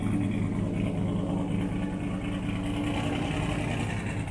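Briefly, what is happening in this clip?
Twin-turbo LSX V8 of a Buick Skylark running at a steady idle as the car is pulled onto an alignment rack.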